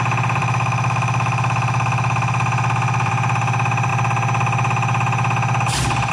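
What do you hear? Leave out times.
CRI100A common rail fuel injector test bench running steadily, its drive motor and high-pressure pump at stable speed with the rail pressure settled.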